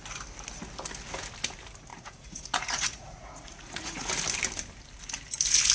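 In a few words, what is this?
water splashing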